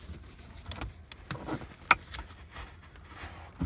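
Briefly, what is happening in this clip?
Irregular plastic clicks, knocks and rattles as a plastic trim tool pries the rear center-console air-vent trim panel of a BMW E90 3 Series away from its retaining clips.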